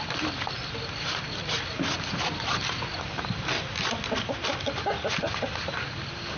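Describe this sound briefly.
Large knife cutting and paring the thick, knobbly rind off a whole jackfruit.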